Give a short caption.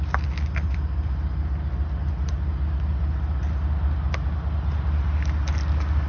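Distant diesel locomotives of an approaching freight train working hard: a steady low engine rumble that slowly grows louder as the train nears.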